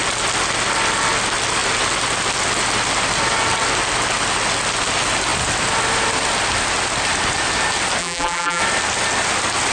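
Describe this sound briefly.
Heavy rain pouring down steadily: an even, unbroken hiss of rain on the ground and surfaces.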